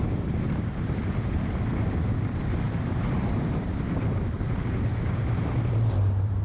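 Steady loud rumble and rush of a moving vehicle, with wind buffeting the microphone. A low engine hum grows stronger near the end.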